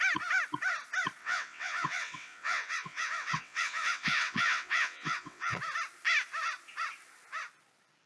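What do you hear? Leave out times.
Recording of American crows cawing.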